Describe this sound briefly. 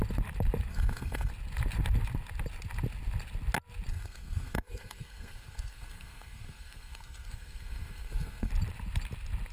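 Rapid rhythmic thumping of a dog's galloping strides, picked up by a GoPro strapped to its back: paws striking the forest floor and the harness-mounted camera jolting with each stride, with sharper clicks and rustles mixed in.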